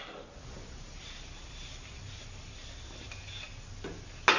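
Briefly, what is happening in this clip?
A black plastic seal-installer ring set down on a steel workbench.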